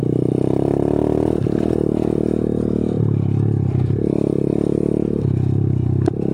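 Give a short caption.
Pitbike 125's single-cylinder four-stroke engine running under load while being ridden over a rough dirt track, its pitch rising and dropping over and over with throttle and gear changes. The bike rattles and clatters over the bumps.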